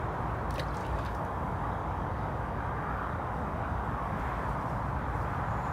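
Steady rush of river water flowing past the bank, with a few faint clicks about half a second in.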